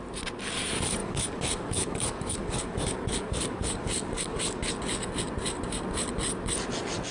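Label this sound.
nail file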